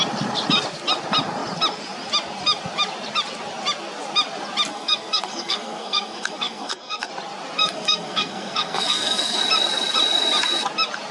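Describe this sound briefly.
Water birds calling: a steady string of short, nasal, honk-like calls over a wetland.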